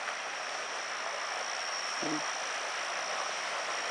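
Steady splashing of a swimming pool's wall spout pouring into the water, with a constant high-pitched tone over it. One short, low call sounds briefly about two seconds in.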